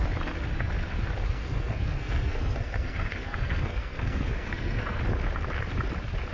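Wind buffeting an action-camera microphone while riding an e-mountain bike, a steady rumble with scattered rattles and ticks from the tyres and bike on the track.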